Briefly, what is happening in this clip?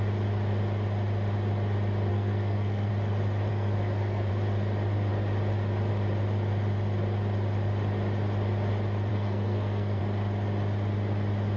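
Jabiru light aircraft's engine and propeller running steadily in flight, heard inside the cockpit as a constant low drone.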